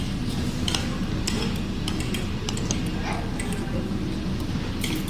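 Metal spoon and fork clinking and scraping against a plate in light, scattered clicks every second or so, over low steady background noise.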